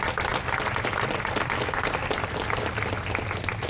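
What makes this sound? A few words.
applause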